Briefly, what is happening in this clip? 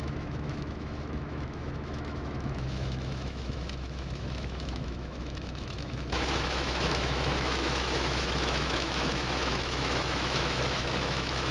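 Torrential rain pounding on a car's roof and windscreen while driving.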